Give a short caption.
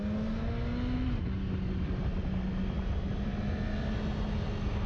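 Yamaha R6 inline-four sport-bike engine running.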